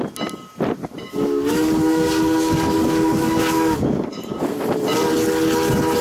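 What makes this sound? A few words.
steam locomotive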